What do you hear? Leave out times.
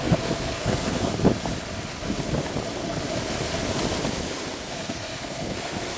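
Wind rushing over the camera microphone during a fast downhill run, with the scrape and chatter of edges carving across hard, tracked-up snow in irregular bursts.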